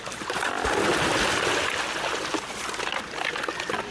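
A group of great white pelicans splashing as they plunge into the water together after a thrown fish, with a burst of splashing about half a second in. A short pitched call sounds near the end.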